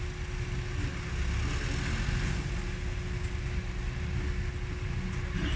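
Outdoor street ambience in falling snow: wind buffeting the microphone with a fluttering low rumble, under a steady low hum. A swell of hiss rises and fades about one and a half to two and a half seconds in.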